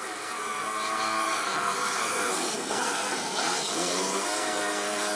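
The Toyan FS-S100 single-cylinder four-stroke overhead-cam engine of an RC car running as the car drives past. The engine note grows louder as the car approaches, dips and swings in pitch as it passes close about three seconds in, then holds steady.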